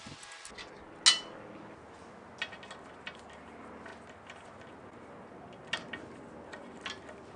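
A few scattered, sharp metallic clicks from a socket ratchet and extension working a bolt under a vintage Craftsman scroll saw's table, the loudest about a second in, over a faint steady hiss.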